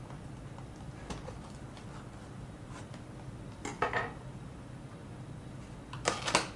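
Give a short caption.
Unboxing sounds of a cardboard box.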